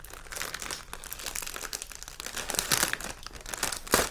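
Clear plastic packaging bag crinkling as it is handled and opened, a dense run of small crackles with a louder flurry about three seconds in and a sharper, louder crackle just after four seconds.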